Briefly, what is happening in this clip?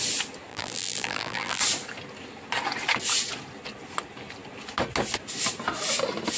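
A steel spoon mixing chunks of raw mutton with yogurt and ginger-garlic paste in a plastic bowl.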